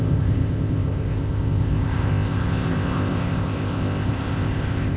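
Twin outboard motors on an offshore bracket running steadily at speed, heard from inside the boat's cabin along with the rush of water and spray against the hull, which grows louder about one and a half seconds in.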